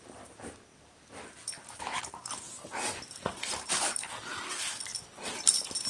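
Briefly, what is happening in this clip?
Two golden retrievers playing tug of war over a sock at close range: irregular bursts of noisy breathing and growling as they pull.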